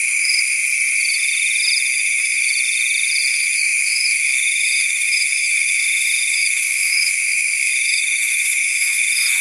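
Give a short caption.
Night chorus of insects and frogs: steady high-pitched trilling.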